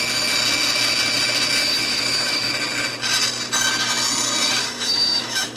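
1955 Delta Milwaukee 14-inch bandsaw cutting a notch out of a plywood panel, a steady sawing noise with a high whine, starting abruptly and dipping briefly twice.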